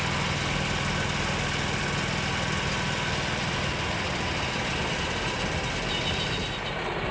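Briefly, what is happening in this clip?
Steady driving noise from motors and tyres on the move, with a low hum.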